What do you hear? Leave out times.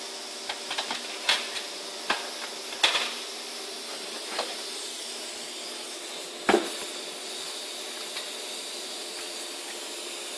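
Compressed-air-driven wet and dry vacuum cleaner running loudly.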